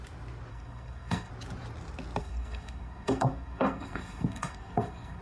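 Lid of a metal paint tin being knocked down shut by hand: a single sharp knock about one and a half seconds in, then a run of quick knocks from about four seconds on.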